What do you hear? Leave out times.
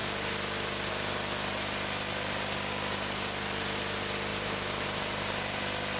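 Steady loud hiss with a constant hum of several fixed tones underneath, unchanging.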